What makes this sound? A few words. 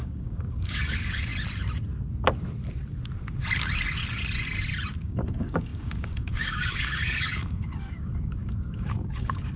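fishing reel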